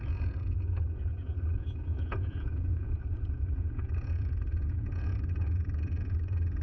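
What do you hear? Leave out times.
Wind and road rumble on a bicycle-mounted action camera's microphone while riding over cracked asphalt: a steady, loud low rumble with scattered sharp clicks.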